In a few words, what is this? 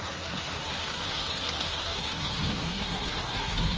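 truck engine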